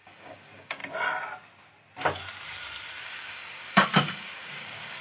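Bathua paratha sizzling on a hot nonstick pan, starting suddenly a little over one and a half seconds in as it is turned over, with two sharp knocks against the pan about three and a half seconds in.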